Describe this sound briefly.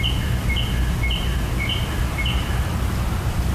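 Northern mockingbird singing: a string of different phrases, each a quick run of the same high note repeated several times before it switches to a new one, ending in a long, fast trill. A steady low hum runs underneath.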